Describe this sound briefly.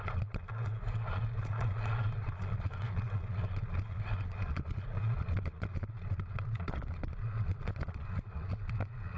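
Wind rushing over the microphone and the rattle of a cyclocross bike ridden fast over bumpy grass, picked up through a camera mounted on its handlebars, with a steady low rumble and many small knocks.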